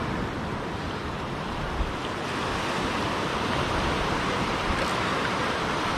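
Ocean surf washing steadily against a rocky shoreline.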